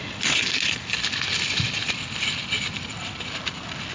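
A hand digging and scratching in dry garden soil for a garlic bulb, with dry leaves and stalks crackling. A louder burst of crackling comes about half a second in, then fainter rustling and scratching.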